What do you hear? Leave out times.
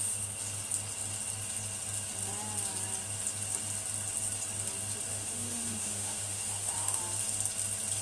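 Shrimp sizzling in hot oil in a nonstick frying pan: a steady high hiss over a steady low hum.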